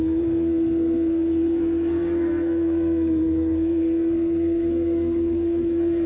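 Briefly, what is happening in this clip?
Kawasaki ZX-6R 636 inline-four engine at high revs on track, heard from on board.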